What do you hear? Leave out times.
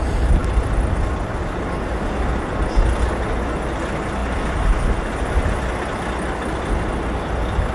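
Blizzard wind rumbling on the microphone over a steady wash of city traffic noise.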